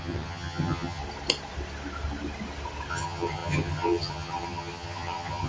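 A few light clicks and rustles from an aluminium foil tray as rice is picked up by hand, over a low rumble.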